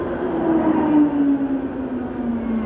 Sound effects > Vehicles
A tram is slowing down speed, closing to a stop. Recorded in Tampere with a samsung phone.